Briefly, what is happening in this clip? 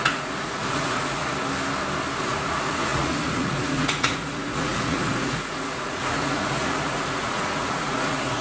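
Chunks of beef sautéing in a large aluminium wok: a steady sizzle over a constant low mechanical hum. A few light clinks and scrapes of a metal spatula against the pan come through.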